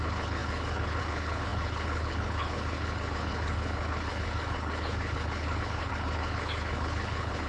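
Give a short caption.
Case 830 tractor engine idling steadily.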